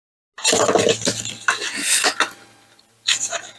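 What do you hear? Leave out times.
Cardstock and craft tools being handled on a tabletop.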